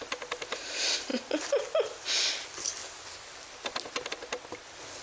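Four-week-old Ragdoll kitten giving a quick run of four short rising squeaks about one and a half seconds in, over light irregular clicking and rustling from handling on the carpet, with a couple of short breathy puffs.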